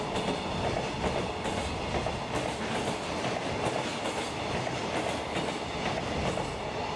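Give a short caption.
A JR Freight container train hauled by an EF64 electric locomotive approaching and passing.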